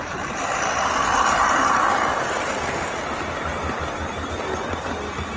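Model train running past close by: the whir of the locomotive's small electric motor and its wheels rolling on the track. It swells as the locomotive passes and then slowly fades.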